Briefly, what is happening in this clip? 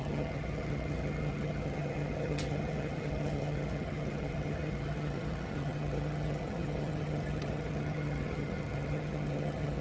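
A steady mechanical hum, with a few faint clicks spread through it.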